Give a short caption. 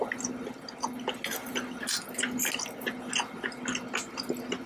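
Close-miked chewing of sauce-coated scallops: wet mouth smacks and many small sharp clicks in an irregular run. A steady low hum sits underneath.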